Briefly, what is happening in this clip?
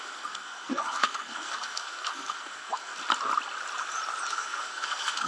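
Lake water sloshing and splashing right at the microphone as a diver moves at the surface.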